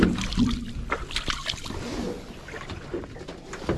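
Irregular knocks and rustles of handling aboard a small aluminium fishing boat, gear and landing net shifting on the checker-plate deck, over a low steady rumble.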